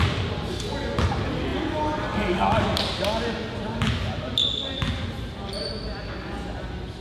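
Basketball bounced on a hardwood gym floor a few times, irregularly about a second apart, echoing in the hall, with a couple of short high sneaker squeaks near the middle over a murmur of voices.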